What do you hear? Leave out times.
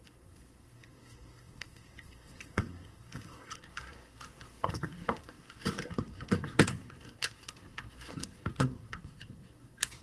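Scattered clicks, snips and light metallic clinks of hand tools on electrical work: cutters snipping and stripping 14 AWG wire, and a screwdriver turning the terminal screws of a three-way switch.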